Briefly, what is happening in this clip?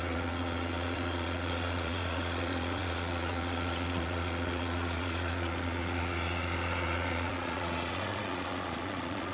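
Komatsu PC200 hydraulic excavator's diesel engine running steadily while digging, its level stepping up and down as the hydraulic load changes.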